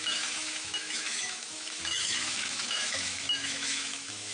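Century eggs, button mushrooms and chopped scallion, ginger and garlic sizzling in hot oil in a clay pot while a metal spoon stir-fries them. The spoon scrapes the pot and clinks against it now and then.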